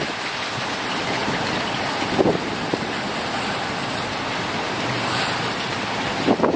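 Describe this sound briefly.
Typhoon wind and heavy rain: a steady rush of driving rain and wind.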